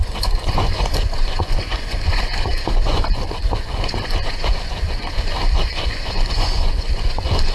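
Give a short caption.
Mountain bike riding over a dirt trail: wind rumble on the microphone, with frequent irregular clicks and rattles from the bike jolting over bumps.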